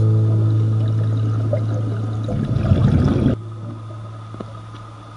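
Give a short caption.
Gurgling bursts of exhaled air bubbles from a diver's vintage double-hose scuba regulator, heard underwater.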